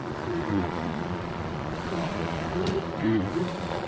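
Brief, low voice fragments over a steady background noise, with a single sharp click about three seconds in.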